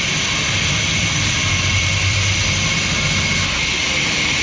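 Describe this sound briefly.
Large vertical band saw running steadily, its blade hissing through timber with a constant high whine.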